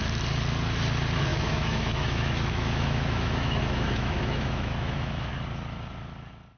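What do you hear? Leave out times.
Honda GXV390 single-cylinder overhead-valve engine of a Little Wonder walk-behind brush cutter running steadily under load as it is pushed through brush, with occasional sharp knocks.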